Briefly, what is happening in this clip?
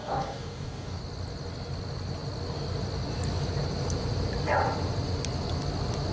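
Crickets chirping in a steady high trill, with a few faint clicks and short handling sounds from wet brick pieces being turned over in the hands.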